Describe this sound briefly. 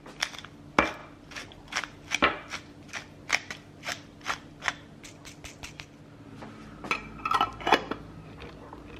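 Small glass jar with a screw-on metal lid being handled.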